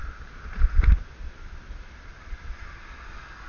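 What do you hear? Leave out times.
Wind rumbling on the microphone of a camera riding along a street.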